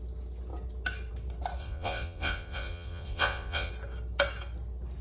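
A utensil scraping tuna salad out of a ceramic baking dish into a glass bowl: a quick series of short scrapes and taps, the loudest about three and a half to four and a half seconds in.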